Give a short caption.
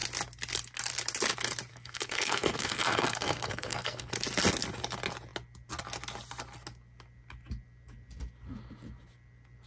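Panini NBA Hoops trading-card pack wrapper being torn open and crinkled in two long stretches of crackling.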